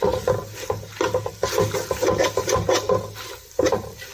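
Metal spoon stirring and scraping thick, sticky semolina halwa around an aluminium pot in quick repeated strokes, with a steady low hum underneath.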